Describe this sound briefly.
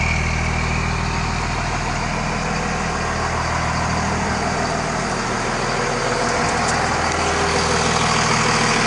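Cummins diesel engine of a 2002 Blue Bird transit bus idling steadily.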